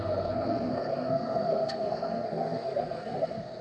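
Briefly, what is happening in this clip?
Underwater sound on a scuba dive: gurgling of divers' exhaled regulator bubbles over a steady hum, with scattered clicks.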